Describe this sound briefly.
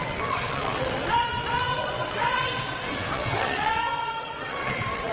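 A basketball being dribbled and bouncing on a hardwood gym floor during a youth game, with players running. Voices shout and chatter throughout, ringing in the large gym.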